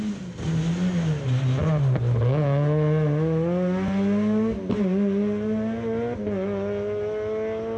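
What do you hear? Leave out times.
A rally car's engine at full stage pace.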